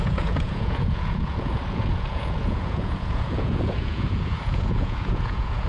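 Wind buffeting the microphone of a camera on a moving fat-tire e-bike, over a low rumble of 4-inch tyres rolling on a sandy dirt trail. A quick run of sharp rattling clicks comes right at the start.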